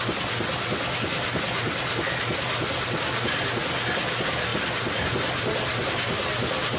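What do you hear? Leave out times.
Horizontal reciprocating frame saw ripping lengthwise through a large tree trunk: the blade rasps through the wood back and forth in a fast, steady rhythm, with the machine's rattle.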